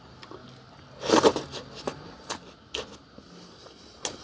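Someone eating fish soup: short noisy slurps or sips, the loudest about one and a half seconds in, with a few small clicks of chewing or utensils.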